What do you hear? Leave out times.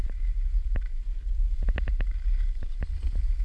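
Wind buffeting an action camera's microphone during a downhill ski run, a loud steady low rumble, with the hiss of skis sliding on snow.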